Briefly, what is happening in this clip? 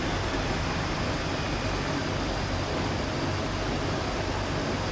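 Beijing Metro SFM04 subway train running, heard from inside the car: a steady rumble of wheels on rail.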